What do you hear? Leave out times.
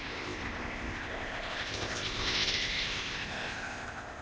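Roadside traffic noise.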